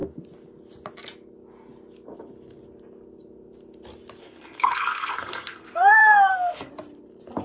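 A short animal call that rises then falls in pitch, about six seconds in, with a briefer, rougher sound a second before it, over a steady low hum.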